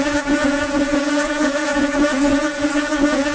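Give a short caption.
Flies buzzing: one unbroken, loud wing drone with a strong low hum and a ladder of higher overtones, its pitch wavering slightly.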